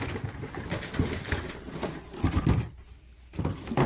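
Plastic toy vehicles being handled and knocked about: irregular clatter and rattling with a few sharper knocks, the loudest about two and a half and four seconds in.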